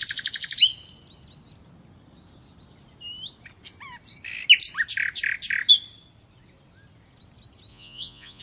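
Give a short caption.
A songbird singing.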